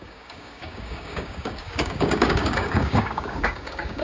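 Rain falling, heard as a haze of scattered taps and patter that gets louder about halfway in, with some rustling.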